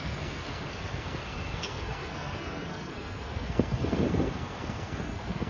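Steady road traffic noise from cars and jeepneys on a busy city street, swelling briefly a little over three and a half seconds in.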